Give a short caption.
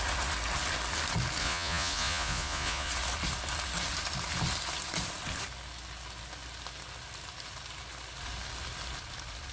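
Pork and marinated squid with vegetables sizzling as they are stir-fried in a nonstick frying pan.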